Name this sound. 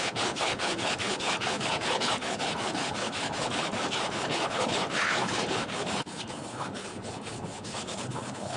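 rag polishing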